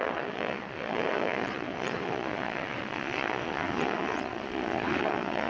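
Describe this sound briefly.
Boeing 737-500's twin CFM56-3 turbofan engines at takeoff thrust as the jet climbs out.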